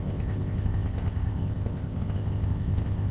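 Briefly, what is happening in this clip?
Off-road kart's engine running at a steady pace as the kart drives along, a continuous low drone.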